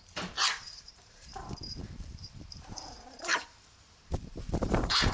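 Yorkshire terrier barking three times in sharp, high yaps, about half a second in, a little past the middle and near the end, over a low rumbling noise that is heaviest under the last bark.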